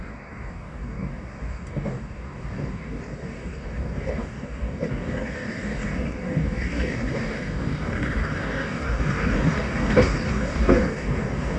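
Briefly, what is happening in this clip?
Passenger coaches of a steam-hauled train rolling toward and past, their wheels rumbling louder as they approach.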